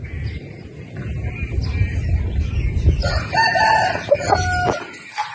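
Rooster crowing once: a crow of about a second and a half that starts some three seconds in and cuts off abruptly, over a low rumble.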